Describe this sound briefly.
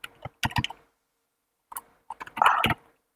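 Computer keyboard typing.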